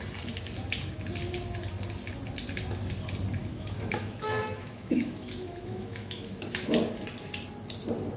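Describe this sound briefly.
Oil sizzling and crackling in a black iron karahi as food shallow-fries, with a metal spatula scraping as the fried piece is lifted out.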